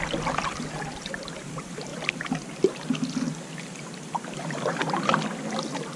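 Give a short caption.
Canoe paddle strokes.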